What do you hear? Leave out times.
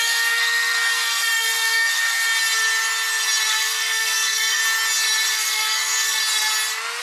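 INGCO mini die grinder (rotary tool) running with a small abrasive cut-off wheel grinding into a mild steel sheet: a steady high motor whine under a harsh grinding hiss.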